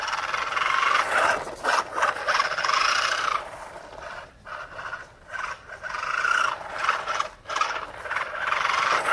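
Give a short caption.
Brushed 35-turn 540 electric motor, gears and tyres of a small 3D-printed RC car on rough asphalt, whining and rattling, swelling and fading several times as the car speeds up and slows.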